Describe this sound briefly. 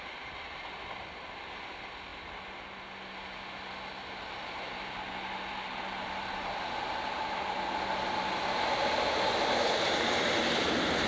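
A Class 37 diesel locomotive's English Electric 12CSVT V12 engine working under power as it approaches and passes.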